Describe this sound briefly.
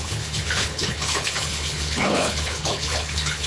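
Water running from a kitchen tap into a stainless steel sink as something is rinsed by hand, with small knocks and clinks.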